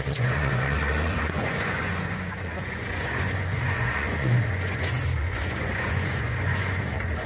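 An old truck's engine heard from inside its cab while driving, running loudly with its pitch rising and falling several times as the revs change.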